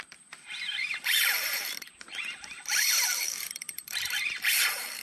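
Spinning reel being cranked in short spurts, its gears whirring with each run of handle turns as a lure is retrieved. A few sharp clicks come first.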